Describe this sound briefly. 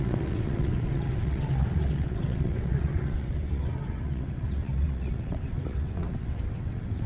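Outdoor ambience.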